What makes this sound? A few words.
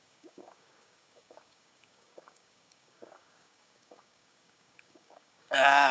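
person drinking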